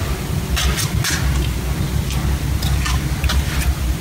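A few faint sharp clicks over a low steady hum, very quiet overall: two clicks about a second in and a few softer ones after.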